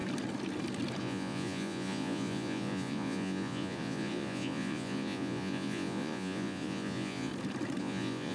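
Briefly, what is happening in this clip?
Water running steadily from a public drinking fountain's spout and splashing into its basin.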